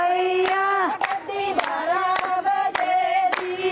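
Women singing a Punjabi boli in long held notes over steady giddha hand-clapping, about two claps a second.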